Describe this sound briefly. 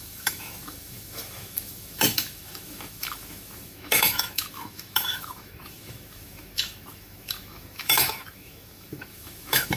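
Metal spoon clinking and scraping against a glass food container, in short sharp taps at irregular intervals as food is scooped out.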